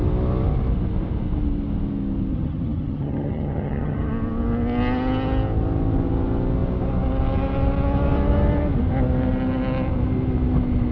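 Sport motorcycle engine accelerating on the road, its pitch climbing steadily through the middle and dipping briefly near the end, under heavy wind rumble on the microphone.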